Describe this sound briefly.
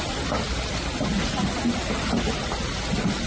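Kitchen knife striking a plastic cutting board as a vegetable is sliced by hand, a string of irregular sharp knocks over a low steady hum.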